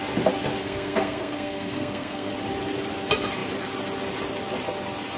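Jackfruit and potato curry sizzling steadily in a pot as a spatula stirs it, with a few knocks and scrapes of the spatula against the pot.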